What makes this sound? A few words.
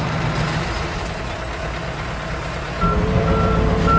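bulldozer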